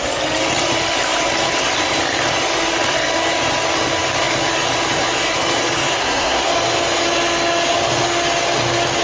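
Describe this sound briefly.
Electric hand mixer running with a steady motor whine, its beaters whisking a whole egg and egg whites into a foam in a glass bowl.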